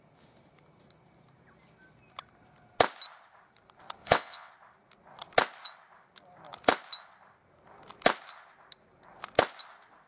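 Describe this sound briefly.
A West German Perfecta starter pistol firing 6mm .22 Flobert blanks.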